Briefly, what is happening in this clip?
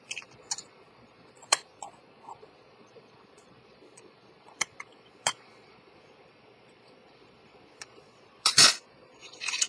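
Scattered light clicks and taps of a watchmaker's tool and fingers working on a pocket watch's hands and dial.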